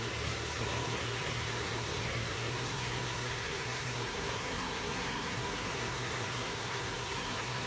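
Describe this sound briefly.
2012 Ford Escape's 2.5-litre four-cylinder engine idling steadily, cold, just after start-up. The owner traces this engine's tapping-knocking noise to a cracked cylinder block between the cylinders, not to the valve train.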